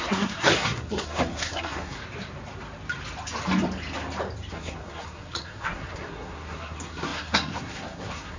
Saltdean, East Sussex, UK - Beneath the wave breaker rocks
This recording was made through a gap in the rocks, where the hollow spaces in between the rocks colour the sound.
(zoom H4n internal mics)
Brighton, The City of Brighton and Hove, UK, 8 April 2015